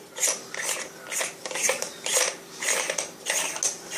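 Threaded metal flashlight tube being unscrewed by hand: the threads scrape in short gritty strokes, about two a second, with one sharp click near the end.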